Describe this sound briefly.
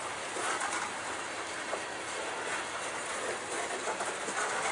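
Freight cars of a Norfolk Southern train rolling steadily past, their steel wheels clicking and clattering over the rail joints.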